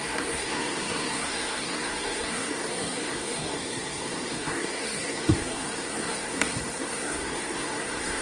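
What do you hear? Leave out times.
Steady rushing air from an electric blower, with a constant hum and a few small sharp clicks.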